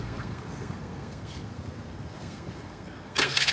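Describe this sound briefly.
Motor vehicle engines running, their pitch rising and falling, with a few sharp clicks and bursts of noise.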